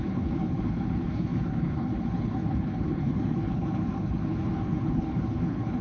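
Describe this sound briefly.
Steady cabin noise of a Boeing 767-300ER in flight, heard from a window seat over the wing: a deep, even rumble of engines and airflow, with two steady tones from the engines running through it.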